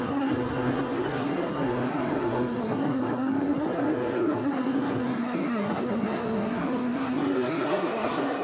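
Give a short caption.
Ford Ranger pro stock mini pulling truck's engine at full throttle, dragging a weight-transfer sled.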